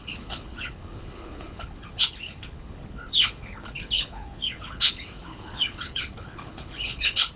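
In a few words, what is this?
small animal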